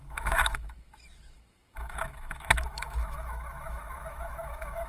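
Electric motor and gears of an Axial SCX10 RC crawler whining steadily, with a slightly wavering pitch, as the truck drives over wet leaves. A short splashy burst comes about half a second in, before the motor sound settles in at about two seconds, and a sharp click comes near three seconds.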